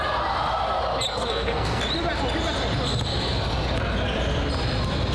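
Basketball game in a gymnasium: a ball bouncing on the hardwood court, with sneaker squeaks, over steady crowd chatter.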